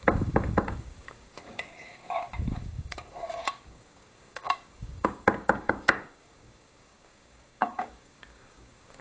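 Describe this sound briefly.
A tin can of condensed cream of mushroom soup being emptied into a plastic mixing bowl: runs of quick knocks as the can and spoon are worked against each other and the bowl.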